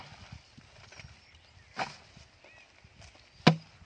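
Two sharp knocks from the pots and plastic containers of fermented country-liquor wash being handled and tipped out: a small one about two seconds in and a louder one near the end. A faint bird call is heard under them.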